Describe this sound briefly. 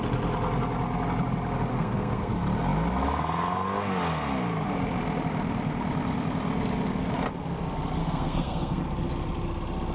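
Honda four-stroke outboard motor running.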